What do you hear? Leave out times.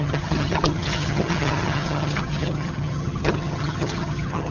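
Boat outboard motor running steadily at low revs, with scattered light knocks and splashes of water against the hull.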